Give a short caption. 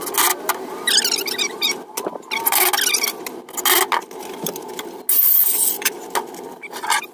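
Irregular light clicks, clinks and scrapes of things being handled, coming in scattered clusters with short quiet gaps between them.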